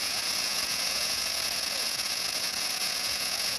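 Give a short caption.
Large ground firework fountain spraying sparks: a loud, steady hiss with no let-up.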